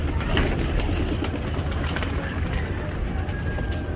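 Domestic flying pigeons at a rooftop loft: a few sharp wing claps and flutters as birds take off, over a steady outdoor background.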